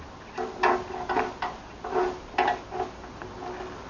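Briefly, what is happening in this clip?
Irregular light metal clicks and taps from a motorcycle fuel tap and its mounting bolts being fitted by hand onto the metal fuel tank. They come in two runs.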